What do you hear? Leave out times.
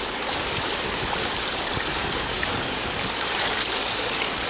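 Rushing river water, a steady noise.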